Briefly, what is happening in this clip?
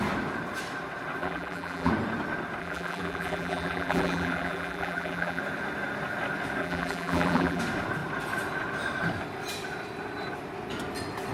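Pulley spinning machine forming the V-groove in a steel plate under a coolant spray.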